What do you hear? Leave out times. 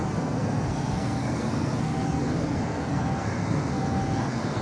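Steady highway traffic noise.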